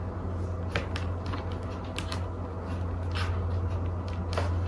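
Scattered light clicks and rustles of insulated wires and multimeter test leads being handled, over a steady low hum; no continuity beep sounds.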